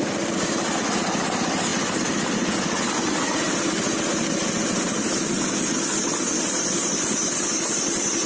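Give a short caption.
Motorcycle engine running steadily while riding, an even drone that holds the same level throughout.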